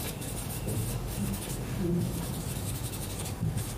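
Handwriting: a run of short, scratchy pen strokes on a writing surface, fairly faint.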